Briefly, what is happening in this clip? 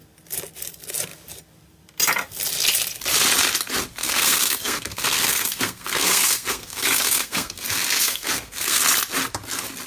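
Slime being handled in three parts.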